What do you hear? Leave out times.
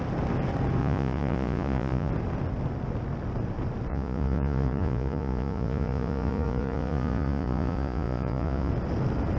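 Thunder Roadster race car's engine at racing speed, heard onboard: its pitch climbs repeatedly as it pulls through the gears and drops back between climbs, over heavy wind and road noise.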